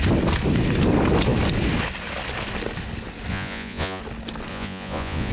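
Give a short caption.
Hardtail mountain bike descending a dirt singletrack: tyres rolling over dirt and leaves, with the bike rattling and knocking over bumps and wind rushing over the microphone.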